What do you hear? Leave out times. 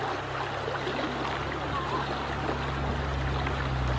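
Steady rush of flowing river water over stones.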